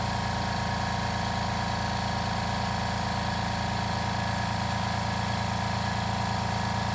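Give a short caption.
Tank-mounted airbrush air compressor running steadily as it fills its tank with air, an even motor hum with no break.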